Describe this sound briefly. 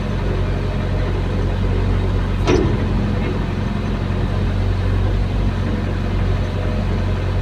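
Caterpillar excavator's diesel engine running steadily as the hydraulic arm and bucket level sand, heard from inside the cab.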